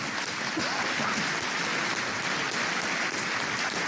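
Audience applauding: many hands clapping in a steady, dense patter, with single sharper claps standing out.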